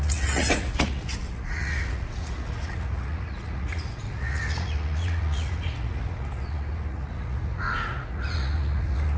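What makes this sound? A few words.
crow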